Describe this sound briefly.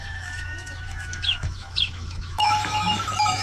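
Farm animals: short high chirps of chickens over a steady low hum.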